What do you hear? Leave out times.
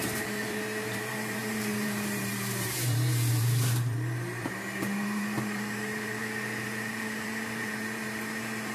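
PowerXL self-cleaning centrifugal juicer motor running steadily with a whine, grinding apple.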